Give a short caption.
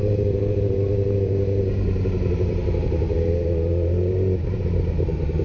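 Sport motorcycle's engine heard from the rider's seat while riding in town traffic.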